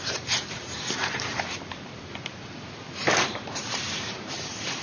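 Notebook page being turned over: a brief paper rustle a little after three seconds in, the loudest sound, with faint scratches and clicks of paper and pen handling before and after it.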